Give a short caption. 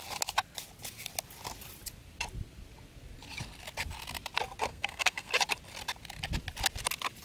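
Thin plastic water bottle crackling and crinkling as it is handled, cut with scissors and tied with cord: an irregular run of sharp clicks and crackles.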